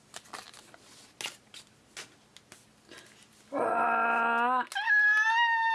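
Small plastic toys clicking and knocking as they are handled on a tabletop. About three and a half seconds in, a person's voice cries out in a frightened wail: a low cry jumps up to a high-pitched scream that falls away and breaks off, then starts again near the end.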